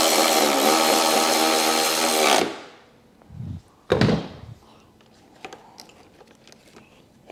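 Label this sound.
power drill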